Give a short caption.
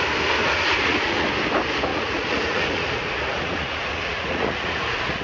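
Jet engines of a Boeing 747 landing and rolling out on a wet runway.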